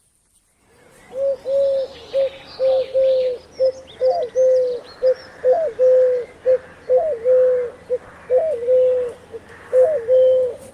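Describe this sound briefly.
A dove cooing.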